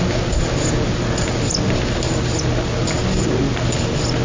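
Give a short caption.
Electric sewing machine stitching slowly through paper.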